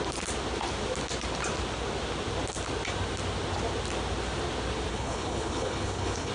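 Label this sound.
handling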